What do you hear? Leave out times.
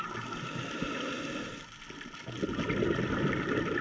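Scuba diver breathing through a regulator underwater.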